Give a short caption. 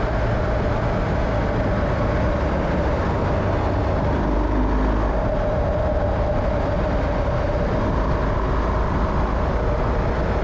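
A vehicle driving steadily: even, continuous engine and road noise with a faint steady hum.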